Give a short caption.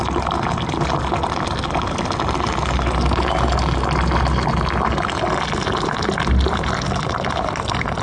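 Boiling water poured in a steady stream into a stainless steel bowl, splashing and churning as the bowl fills.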